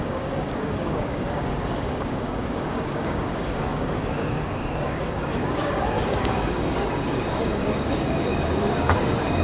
North City, Dublin, Ireland - Saint Patrick's before parade
Sound walks around Dublin before and after the world wide known Saint Patrick's parade.
This first recording was taken two hour before Saint Patrick's parade the parade on the single day in which an unmotorized Dublin reveals a whole different soundscape experience
17 March